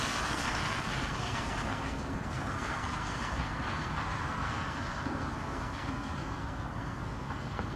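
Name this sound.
wind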